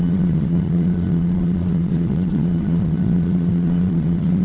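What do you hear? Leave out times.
Cabin noise of a Boeing 737-700 on approach, heard beside the wing: a steady rushing drone of airflow and CFM56-7B turbofan engines with a strong low hum.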